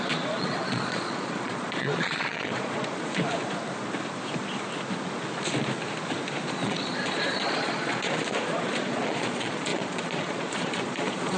Horse, Santorini, Grecja - (57) BI Horse - close encounter
Binaural recording of a horse, that was so daredevil, he eventually defeated phonographer and I had to move few steps back.
ZoomH2n, Roland CS-10EM
18 November 2016, 11:05